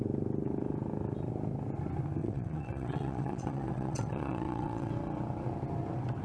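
Street traffic, with a motorcycle engine running close by as a steady low rumble.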